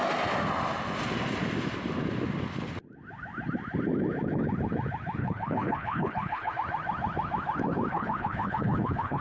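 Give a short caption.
A vehicle drives close past with a rush of engine and tyre noise that swells and fades.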